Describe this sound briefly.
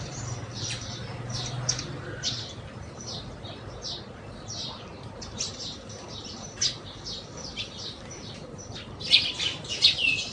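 House sparrows chirping: short, sharp chirps on and off.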